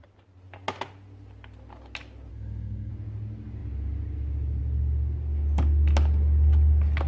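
Glass ink bottles knocking and clinking against each other and the plastic storage box as they are picked up and set back: a scatter of sharp clicks, several in quick pairs. A low rumble runs under them, growing louder through the middle and end.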